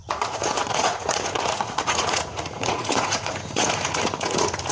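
Brown paper shipping bag crinkling and crackling as it is handled and opened, a dense run of crackles with a louder rustle about four seconds in.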